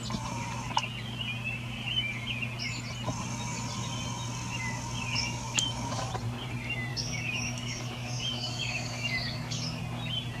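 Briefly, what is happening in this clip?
Many small birds chirping at once, short overlapping calls, over a steady low hum.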